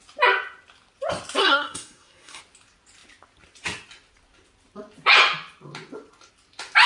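Dog barking in short, separate barks, a few scattered early and louder ones close together near the end, as a puppy edges toward another dog feeding on raw meat.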